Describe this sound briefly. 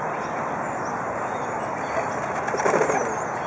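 Small birds chirp faintly at a distance over a steady outdoor hiss.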